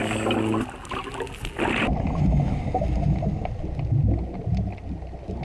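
Scuba diver breathing underwater through a regulator. An inhale with a buzzing hiss cuts off about a second in. About two seconds in, the exhale follows as a low, uneven rumble of bubbles.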